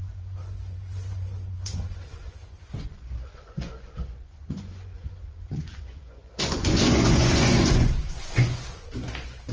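A door scraping as it is pushed open: a rough rush of noise lasting about two seconds, late on, after scattered light knocks.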